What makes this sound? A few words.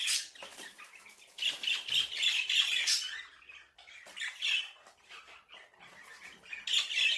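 budgerigar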